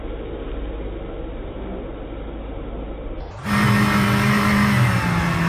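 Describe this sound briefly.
Motorboat running at speed, its engine with wind and rushing water in a steady rumbling din.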